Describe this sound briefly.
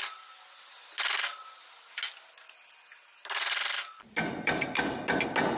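A hammer tapping rusty stamped-steel toy-plane parts flat on a steel block.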